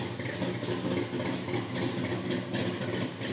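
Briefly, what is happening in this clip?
1969 Plymouth Road Runner's 440 Six Pack big-block V8, fed by three two-barrel carburettors, idling steadily.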